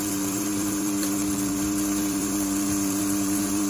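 CNC T4 rotary tattoo pen running at about 7 volts with a 5-round liner needle, giving a steady electric hum while it pulls a line.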